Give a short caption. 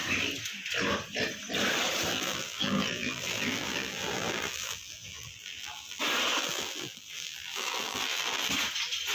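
Pigs squealing in irregular bursts at feeding time, as scoops of rice bran are poured into their troughs.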